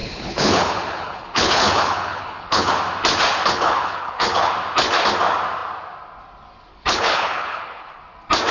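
9mm AR-9 pistol with a muzzle brake being fired: about fifteen sharp shots at an uneven pace, some single and some in quick runs of two or three. Each shot rings on in the echo of an indoor range booth.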